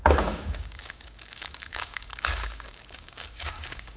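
Foil trading-card pack wrapper crinkling and tearing as it is opened by hand, with the sharpest tear about a quarter second in, followed by steady crackling of the crumpled foil.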